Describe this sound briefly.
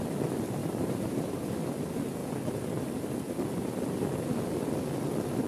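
Steady heavy rain falling on a car's window and roof, heard from inside the car.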